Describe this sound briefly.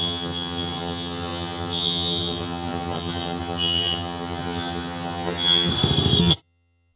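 Steady road traffic noise with a few short high tones.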